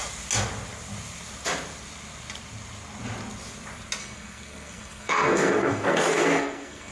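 A metal skimmer stirring gravy in a kadhai, tapping against the pan a few times. About four and a half seconds in comes a louder scraping clatter lasting about a second and a half as salt is spooned into the pan.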